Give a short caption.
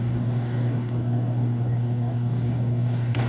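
A steady low hum with a few sharp taps.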